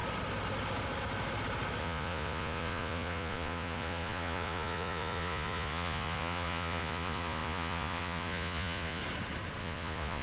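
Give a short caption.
Small Iseki compact tractor's engine running steadily as it pulls a plough through the field.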